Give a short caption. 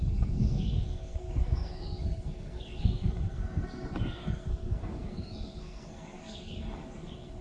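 Many birds chirping and calling over a faint steady hum.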